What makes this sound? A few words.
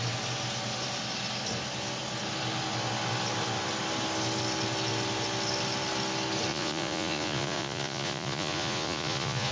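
CNC mill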